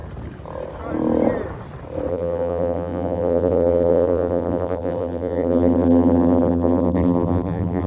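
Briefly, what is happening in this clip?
Four-wheeler (ATV) engine running under the rider, its pitch rising and falling as the throttle is opened and closed.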